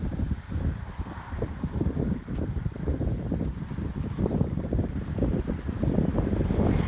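Wind buffeting the microphone: an uneven, gusty low rumble. A short rising tone comes in near the end.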